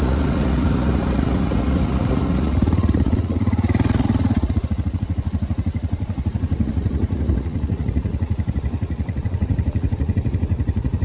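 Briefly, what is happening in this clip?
Quad (ATV) engine running steadily under way.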